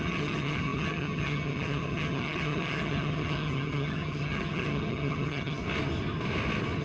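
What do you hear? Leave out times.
Pack of race ATV engines running together at a starting line, with crowd chatter.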